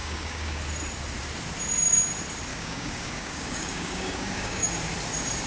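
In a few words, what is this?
traffic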